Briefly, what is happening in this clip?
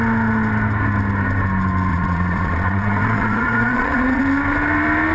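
Racing sidecar outfit's engine under race load, heard from onboard.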